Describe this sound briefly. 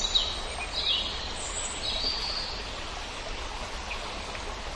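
Recorded nature sounds: birds chirping and singing in short, scattered high calls over a steady hiss.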